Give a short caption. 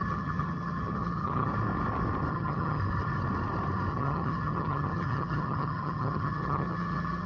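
Zontes T350 motorcycle's single-cylinder engine running while riding, its pitch rising a few times as it accelerates and dropping back between, with wind noise on the microphone.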